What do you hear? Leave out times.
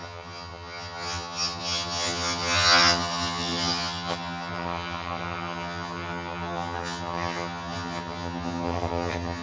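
Traxxas Summit VXL 1/16-scale electric RC truck with its Velineon brushless motor, driven across grass in bursts of throttle: motor whine and drivetrain whir that rise and fall.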